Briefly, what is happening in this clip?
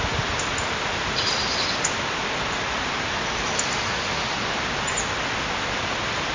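Steady rush of a small waterfall.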